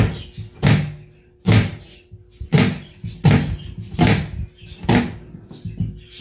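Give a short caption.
Kitchen knife chopping red onion on a plastic cutting board.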